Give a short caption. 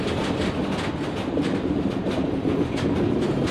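A new Class 777 train and a wagon being hauled slowly along depot track, their wheels clicking over rail joints and points over a steady rumble.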